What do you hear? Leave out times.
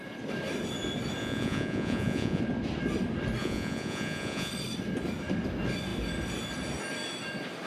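Loaded container flatcars of a freight train rolling past close by: a steady rumble of steel wheels on rail.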